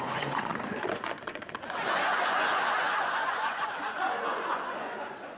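Studio audience laughing, dying away towards the end. About a second in there is a quick run of clicks from a salad spinner being turned.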